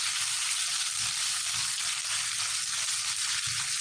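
Diced chicken, peppers and tomato paste sizzling in olive oil in a frying pan, a steady hiss as they are stirred with a silicone spatula.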